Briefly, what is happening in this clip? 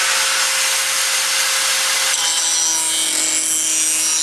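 Power tool with a spinning wheel grinding the edge of a steel knife blade.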